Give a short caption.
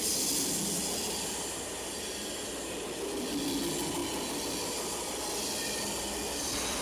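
Cars of a mixed-freight train rolling steadily past on the near track: a continuous rush of steel wheels on rail.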